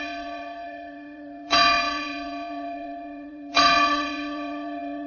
Rue Henri Dupuis, Saint-Omer, France - St-Omer - Pas de Calais - Carillon de la Cathédrale
St-Omer - Pas de Calais
Carillon de la Cathédrale
Petit échantillon des diverses ritournelles automatisées entre 10h et 12h
à 12h 05 mn, l'Angélus.